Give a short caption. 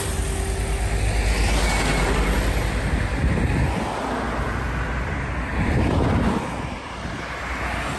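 Road traffic on a multi-lane city road: a steady low rumble with several cars swishing past close by.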